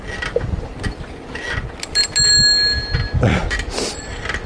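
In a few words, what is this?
bicycle bell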